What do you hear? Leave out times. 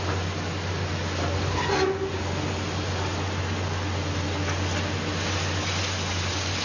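Heavy hydraulic excavators working on demolition.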